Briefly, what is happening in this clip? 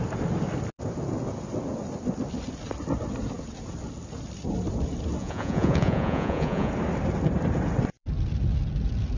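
Thunderstorm: thunder rumbling over steady heavy rain.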